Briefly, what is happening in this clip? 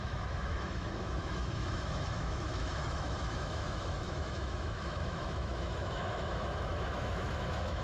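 Boeing 747 freighter's four jet engines during landing and rollout on a wet runway.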